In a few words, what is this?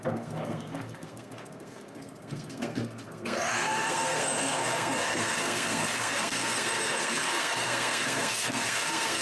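blower motor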